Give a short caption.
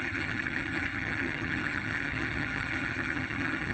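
Onboard engine of a small dirt-track race car running steadily, heard close up with wind and rumble over the microphone.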